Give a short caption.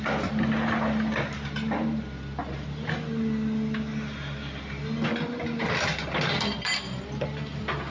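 CAT hydraulic excavator working from the cab: the diesel engine hums steadily under a whine that rises and falls as the hydraulics swing, dump and dig.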